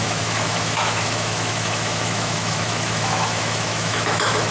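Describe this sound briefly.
Minced-pork and vegetable sauce simmering in a wok with a steady sizzling hiss over a low hum.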